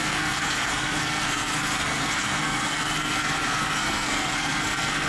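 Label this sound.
drilling rig engine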